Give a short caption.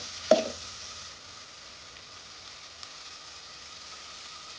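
Sliced onions sizzling in hot oil in an aluminium pot, with a steel spoon stirring them and knocking against the pot.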